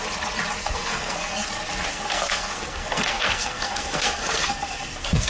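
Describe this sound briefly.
Water rushing steadily.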